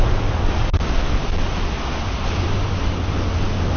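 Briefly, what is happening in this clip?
Ocean surf breaking against rocky shoreline, with several waves crashing in white rushes over a continuous wash of water. Heavy wind buffets the microphone with a low rumble throughout.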